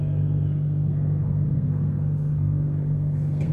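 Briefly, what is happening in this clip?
Steady low mechanical hum at a fixed pitch, with a few faint soft handling clicks as a toasted crepe is pulled apart by hand.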